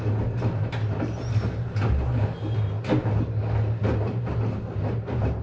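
LG Direct Drive front-loading washing machine tumbling a small load of clothes in the wash, its drum motor humming steadily under irregular soft thuds as the laundry drops and turns.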